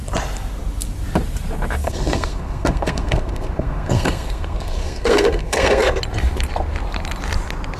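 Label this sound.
car interior parts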